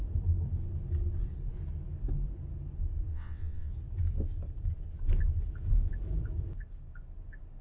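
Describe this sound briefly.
City street sound.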